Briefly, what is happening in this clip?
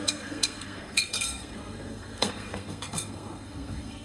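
Metal spoon and steel ladle clinking against a bowl and a wok as sautéed beef is scraped from the bowl into the gravy and stirred.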